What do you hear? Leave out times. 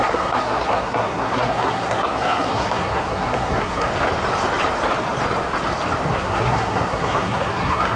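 Steam-hauled train rolling along the rails behind GER Y14 0-6-0 No. 564, its wheels clicking over the rail joints with a steady hiss, growing steadily louder as it comes closer.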